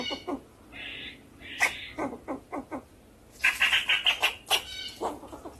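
Fox squirrel calling faintly in groups of short barking chucks, with a denser run of rapid chatter about three and a half seconds in. This is the squirrel's alarm call, given with tail flicks.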